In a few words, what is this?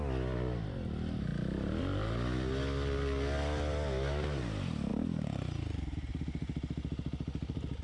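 motorcycle engine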